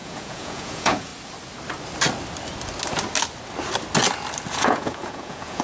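Irregular clicks and knocks of a Carrier/Bryant A-frame evaporator coil's plastic drain pan being pushed and lined up back onto the coil by hand. The sharpest knocks come roughly a second apart, with smaller taps between.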